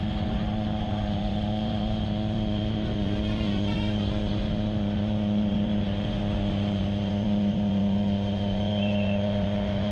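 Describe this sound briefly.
Triumph Daytona's three-cylinder engine running at a steady cruising speed, its note unchanging, with a high steady whistle over it and wind rush.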